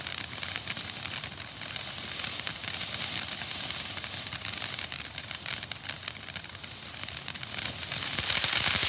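Black Cat 3 Minute Fountain, a ground fountain firework, burning with a steady hiss. About eight seconds in it grows louder and breaks into a dense, rapid crackling as the shower of sparks widens.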